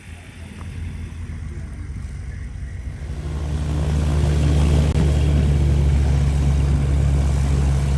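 Magni Orion 24 gyroplane's engine running with its pusher propeller turning: a steady low drone that grows much louder about three and a half seconds in, then holds even.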